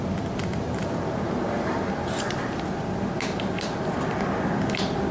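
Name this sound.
paper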